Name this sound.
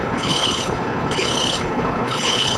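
file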